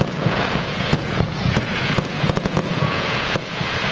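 Fireworks display with shells launching and bursting in the air: a string of about a dozen sharp bangs, several in quick succession around the middle.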